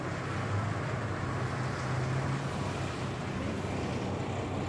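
City bus engine running with a steady low hum and road noise, heard from inside the passenger cabin.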